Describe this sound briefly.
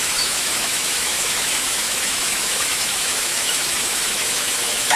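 Steady, even hiss of water, like rain or a stream.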